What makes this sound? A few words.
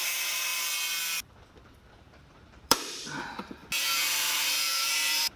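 angle grinder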